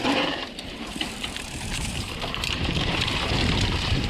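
Wind buffeting an action camera's microphone on a mountain bike descending a rough dirt trail, with scattered small rattles and ticks from the bike and trail surface.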